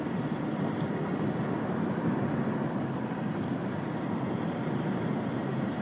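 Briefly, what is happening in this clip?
Steady road and engine noise heard inside the cabin of a moving car.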